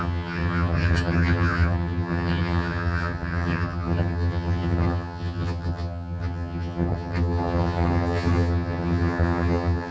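Wind buffeting the microphone and choppy water splashing against the hull of a fishing boat, over a steady low hum.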